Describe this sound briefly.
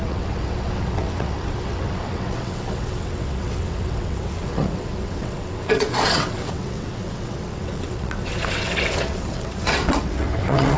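Kitchen cookware handled over a steady low hum.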